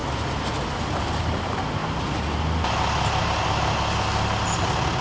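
A heavy vehicle's engine running steadily with a low hum. A broader rushing noise comes in abruptly a little under three seconds in.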